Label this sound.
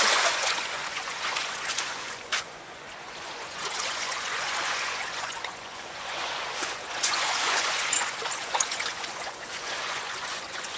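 river water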